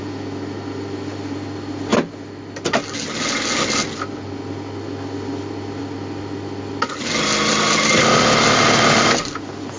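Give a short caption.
Industrial lockstitch sewing machine stitching a seam.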